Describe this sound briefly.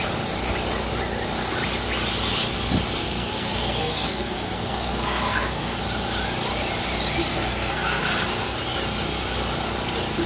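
1/8-scale electric RC buggies racing on a clay track, their motors whining up and down in short sweeps as they accelerate and brake, over steady outdoor background noise.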